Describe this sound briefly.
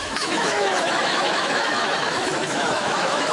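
Studio audience and panellists laughing and chattering all at once, many overlapping voices at a steady level.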